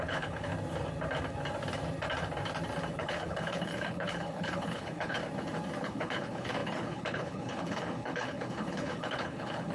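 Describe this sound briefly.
Water-driven stone mill grinding: the upper millstone turns with a steady grinding noise while the wooden feed stick under the grain hopper rattles against the turning stone in rapid, irregular knocks that shake grain down into the eye of the stone.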